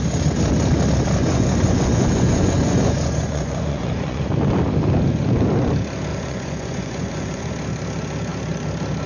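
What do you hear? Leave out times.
2009 Cummins ISL 8.9-litre turbocharged six-cylinder diesel engine running at idle during a test run.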